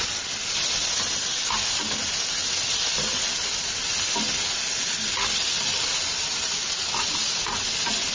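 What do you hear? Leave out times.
Mixed vegetables frying in ghee and oil in a nonstick saucepan, sizzling steadily while a metal spoon stirs them, with occasional short scrapes and taps of the spoon against the pan.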